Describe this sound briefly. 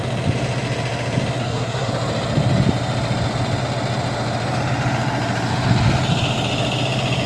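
Diesel engine of a 4x4 pick-and-carry mobile crane running steadily while the crane holds a load on its hook.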